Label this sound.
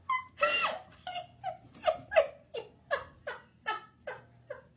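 laughter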